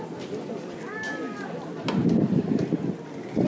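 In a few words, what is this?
crowd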